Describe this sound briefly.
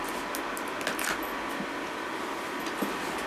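Handling noise at close range.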